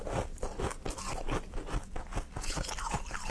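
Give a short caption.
Bites and chewing of a layered, frosty ice bar: a dense, irregular run of crisp crunches that goes on without a break.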